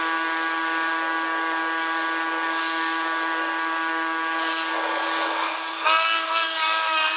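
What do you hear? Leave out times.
Pressure washer running and spraying concrete.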